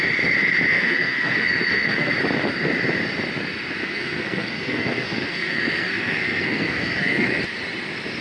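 Jet engines of F-22 Raptor fighters running on the ground, a steady high-pitched turbine whine over a rumble of exhaust noise, easing slightly near the end.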